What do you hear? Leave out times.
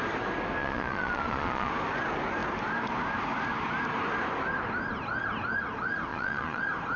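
UK emergency vehicle sirens from police vehicles and a fire engine.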